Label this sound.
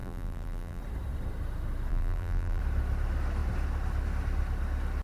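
boat engine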